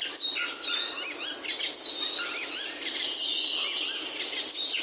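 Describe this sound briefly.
Small songbirds chirping and singing in a dense, overlapping chorus of quick high calls that runs on without a break. No pigeon cooing is heard.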